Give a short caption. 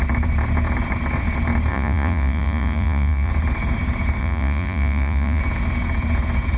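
Formula Vauxhall Junior single-seater's engine idling steadily, heard close up from a camera mounted on the car.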